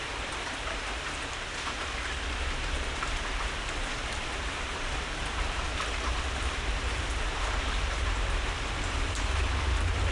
the city, the country & me: june 5, 2012
99 facets of rain